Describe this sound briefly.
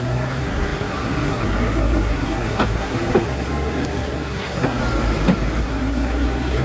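Steady low rumble of a road vehicle heard from on board, with a few sharp knocks.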